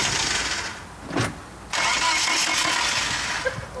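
Starter motor of an old UAZ ambulance van cranking the engine in two attempts that fade out without the engine catching, with a sharp click between them: the worn-out van is hard to start.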